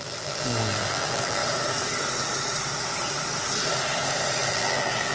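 Water from a garden hose gushing into a large aluminium basin of laundry and splashing on the wet cloth: a steady rush with a faint low hum underneath.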